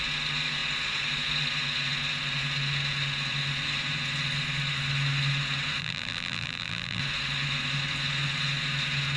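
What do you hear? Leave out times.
CNC milling machine running a toolpath on a metal part: a steady spindle whine over a low machine hum, unchanging throughout.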